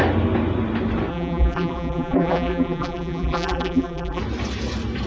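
Steady low rumble of equipment cleaning out the street's water drains, with a few light knocks and taps from kitchen work; the sharpest knock comes a little over two seconds in.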